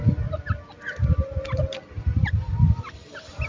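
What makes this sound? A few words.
francolin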